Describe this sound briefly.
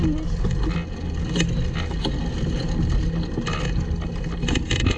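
Pedal-powered kart rolling over bumpy grass, its frame rattling with irregular clicks and knocks over a steady low rumble, heard through a camera mounted on the kart.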